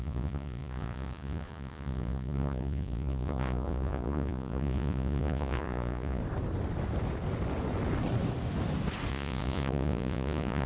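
Wind rushing over the microphone of a skier moving downhill, with the hiss and scrape of skis carving on packed snow, which swells in several longer surges.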